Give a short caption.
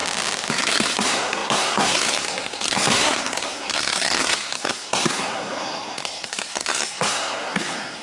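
Aerial fireworks going off in rapid succession: a dense, continuous crackling of many sharp pops as the shells burst into crackling stars.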